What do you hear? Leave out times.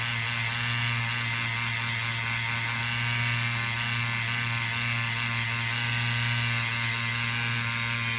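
Stigma Stylist rotary tattoo pen running with a steady low hum.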